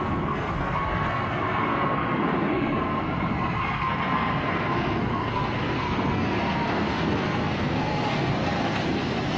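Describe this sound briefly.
Boeing 777-300ER's twin GE90 turbofans at takeoff thrust: a steady engine whine over a low rumble during the takeoff roll.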